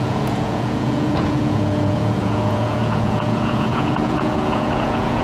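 Steady hum of idling police SUV engines, with a few faint clicks.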